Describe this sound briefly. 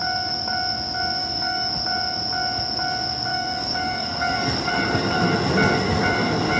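Japanese railway level crossing warning bell ringing steadily throughout.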